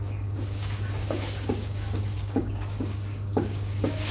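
A litter of puppies making short, soft noises over a steady low hum, about two or three a second, with a brief rustle near the end.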